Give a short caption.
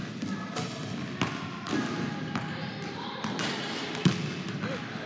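A basketball bouncing on a hardwood gym floor several times at irregular intervals, each bounce a sharp thud that echoes around the large gym.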